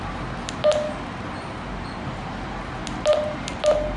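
Retevis RT3S handheld radio's keypad beeping as its buttons are pressed: three short key-confirmation beeps, each with a button click. The first comes about a second in, and two come close together near the end.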